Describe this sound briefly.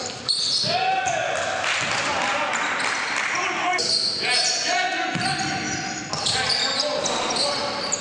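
Live basketball game sound in a large gym: a ball bouncing on the hardwood court and players calling out, echoing in the hall.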